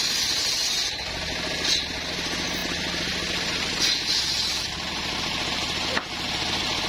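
An engine running steadily, with a few short knocks of heavy timber beams being shifted, the sharpest about six seconds in.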